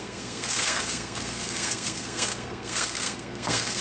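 Plastic cling wrap crinkling and rustling in short, irregular bursts as it is pressed and tucked around a glass baking dish.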